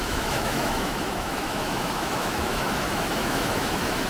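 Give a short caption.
Small sea waves breaking and washing up over sand and rocks: a steady hiss of surf that swells and ebbs.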